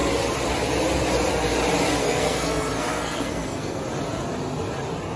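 USRA dirt-track modified race cars' V8 engines running on the oval, a steady engine drone that eases a little about three and a half seconds in.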